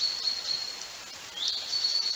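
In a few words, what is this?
animal call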